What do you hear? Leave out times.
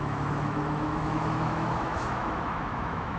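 DB Class 66 diesel-electric locomotive, a two-stroke V12, approaching slowly with loaded spoil wagons.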